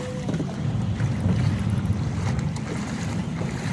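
Steady low rumble and wash of water and wind aboard a fishing boat, with a few faint knocks.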